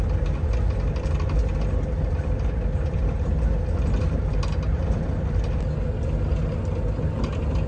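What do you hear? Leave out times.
Motorhome running on the road.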